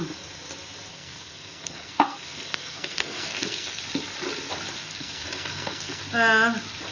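Wooden spoon stirring meat frying for pilau in a metal pot, with a steady sizzle and occasional sharp knocks of the spoon against the pot.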